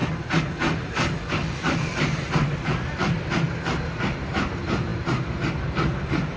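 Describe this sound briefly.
Narrow-gauge K-36 class steam locomotive No. 480 working a train, its exhaust chuffing in a steady, even beat over a continuous steam hiss.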